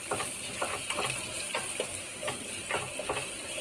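Onion and spice masala frying in oil in a pan, sizzling softly, while a spatula stirs it with short irregular scraping strokes against the pan, about two or three a second.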